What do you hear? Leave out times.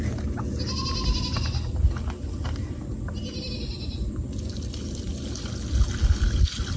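Water pouring and trickling out of a tipped plastic tub of waterlogged ajuga plants and soil, with a few light knocks of the tub.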